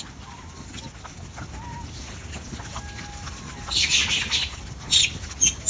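Troop of macaques calling while they feed: faint short chirps early on, then a cluster of loud high-pitched squeals about four seconds in and a few more short ones near the end.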